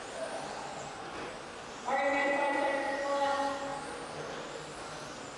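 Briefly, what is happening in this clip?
Electric radio-controlled touring cars racing on an indoor carpet track: a faint, shifting whine from their motors under hall echo.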